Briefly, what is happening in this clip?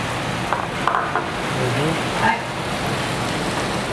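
Pork belly sizzling steadily on a tabletop barbecue griddle.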